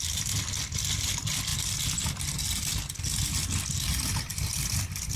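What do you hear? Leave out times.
Plastic Lego Technic linkages and gears of a galloping-horse model clattering as its legs cycle: a steady stream of small clicks.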